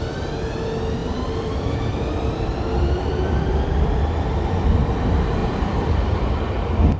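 Nankai electric train with its motor whine rising in pitch, several tones climbing together over a low rumble, as the train speeds up. A sharp click comes near the end, and the sound then fades away.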